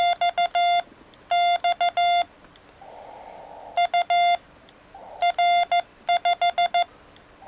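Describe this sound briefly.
Morse code (CW) sidetone from a Xiegu X-6100 transceiver: one steady pitch keyed on and off in dots and dashes from a paddle, sent in groups. Short stretches of narrow receiver hiss fill the gaps between groups.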